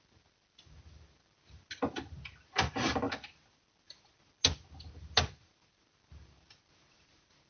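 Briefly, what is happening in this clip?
Plastic clicks, knocks and scraping from a flat-screen monitor's casing and parts being handled as it is taken apart.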